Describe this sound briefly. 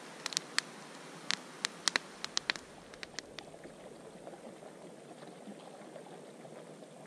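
Wood campfire crackling.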